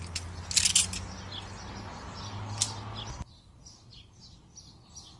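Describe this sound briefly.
Small birds chirping repeatedly over a low steady hum.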